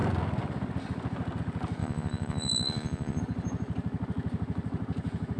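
Small motorcycle engine idling with an even putter of about ten beats a second, settling down from a higher speed just after the start. A brief high chirp sounds about two seconds in.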